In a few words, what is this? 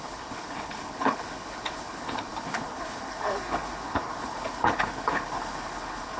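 knock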